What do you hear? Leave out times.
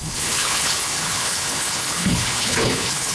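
Mutton and potato curry frying and bubbling in a wok with a steady sizzle.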